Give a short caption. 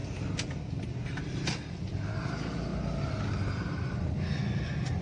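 Steady low engine and road rumble heard from inside a moving car's cabin.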